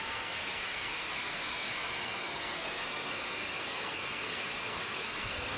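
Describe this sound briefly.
Jet engines of jet-powered funny cars running with afterburners lit.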